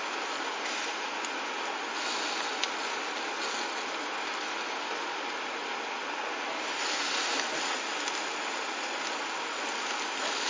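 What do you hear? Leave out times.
Beef tripe (mino) and other offal sizzling steadily on a wire mesh over a tabletop grill, with a few sharp clicks of metal tongs against the mesh.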